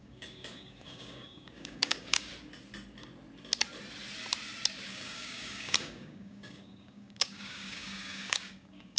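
Small electric gear motors of a homemade four-wheel-drive robot car whirring as it drives, in two spells of a couple of seconds each. Sharp clicks are scattered through, several in quick succession near the end.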